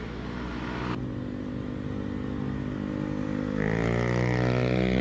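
Honda Beat scooter's single-cylinder engine running through a Tsukigi WRC aftermarket exhaust as the scooter rides by. The engine note drops away abruptly early on, then a scooter approaches and grows louder from about three and a half seconds in.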